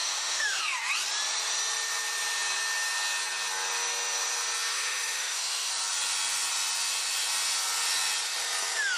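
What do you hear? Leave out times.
Circular saw cutting through the edge of a plywood panel: the motor comes up to speed at once and runs with a steady high whine.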